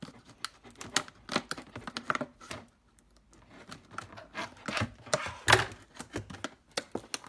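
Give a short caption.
Na! Na! Na! Surprise Sparkle toy packaging being handled and opened.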